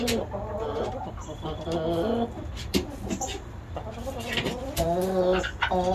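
Domestic hens murmuring on the roost as they settle for the night: about five low, drawn-out, wavering calls, with a few sharp taps in between.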